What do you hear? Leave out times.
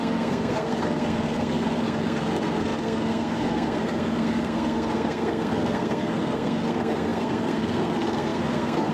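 John Deere 650 compact tractor's three-cylinder diesel engine running steadily under load while its bush hog rotary cutter chops and crunches through dense overgrown brush.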